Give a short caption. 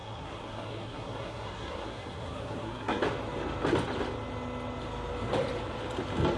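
Truck-mounted knuckleboom log loader running, its engine and hydraulic pump giving a steady whine as the grapple lifts oak logs off the trailer.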